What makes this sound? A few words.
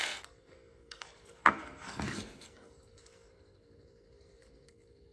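power tool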